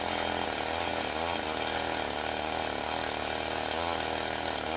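A small engine running steadily, its pitch swinging up and down a couple of times.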